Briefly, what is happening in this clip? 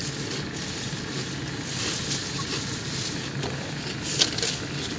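Steady low hum of an idling car, with scattered small clicks and crackles on top.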